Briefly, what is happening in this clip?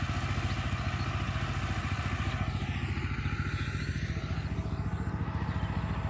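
Small single-cylinder engine of a two-wheel power tiller ploughing a field, running steadily with a fast, even chug.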